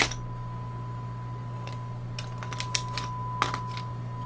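A few sharp plastic clicks and rattles as a small screwdriver-bit case is handled and a bit taken out, irregularly spaced. Under them runs a steady 1 kHz test tone and a low hum from the CB radio receiving a signal-generator test signal.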